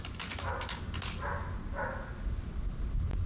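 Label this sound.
rifle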